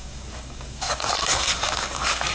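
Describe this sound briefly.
Cardboard packaging of a Samsung Galaxy Buds Live retail box being handled and opened: the inner box slides out of its paper sleeve, and cardboard rubs and scrapes with scattered taps and clicks.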